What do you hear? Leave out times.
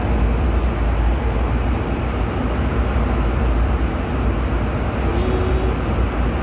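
Airliner cabin noise in flight: a steady, unchanging rumble of engines and rushing air, heaviest in the low end.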